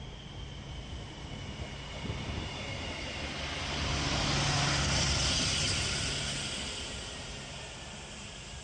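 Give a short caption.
Koleje Dolnośląskie regional multiple-unit train passing close along the platform.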